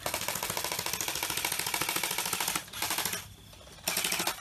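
Gel blaster firing on full auto in three bursts of rapid, even clicks: one long burst of about two and a half seconds, then two short ones.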